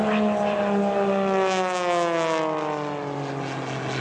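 Single-engine aerobatic propeller plane's engine and propeller droning, the pitch sliding steadily lower over a few seconds.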